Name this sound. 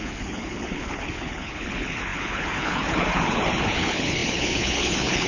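bus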